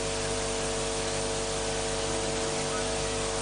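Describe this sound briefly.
Steady electrical hum with a layer of hiss.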